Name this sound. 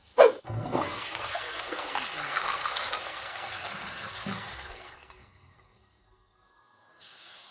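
glass breaking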